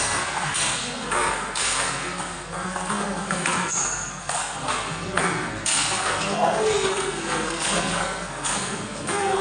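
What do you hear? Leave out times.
Table tennis rally: a celluloid-type ball clicking repeatedly off paddles and the table in quick succession. Voices are heard in the background.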